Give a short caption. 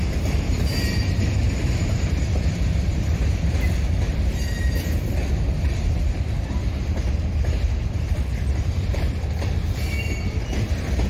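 Freight train of boxcars and covered hopper cars rolling slowly past, a steady low rumble of steel wheels on the rails.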